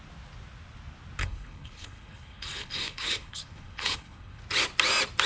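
Cordless drill driving screws into a plywood panel in short bursts of motor whine, the longest and loudest near the end. A single knock about one and a half seconds in.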